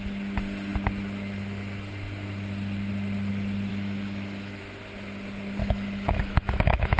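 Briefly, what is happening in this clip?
Short Skyvan's twin turboprop engines droning inside the cabin.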